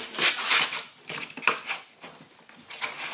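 A pry tool working behind a car door trim panel, feeling for and prying at its plastic retaining clips: irregular knocks, clicks and scrapes of tool against plastic panel and door.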